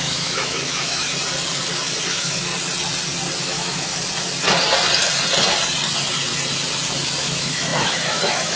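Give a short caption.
Forage chopper-grinder with screens, driven by a 6.5 hp engine, running steadily with a constant low hum and a loud rushing hiss. The grinding surges louder several times as material is fed into the hopper and milled.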